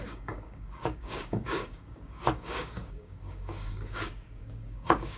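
Kitchen knife cutting a courgette into small cubes on a wooden cutting board: a string of irregular knocks as the blade meets the board.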